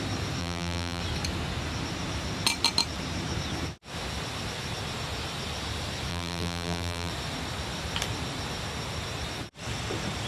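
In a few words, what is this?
kitchenware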